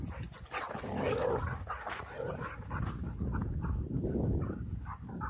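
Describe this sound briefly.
Several dogs play-fighting at close range, growling and panting in irregular bursts.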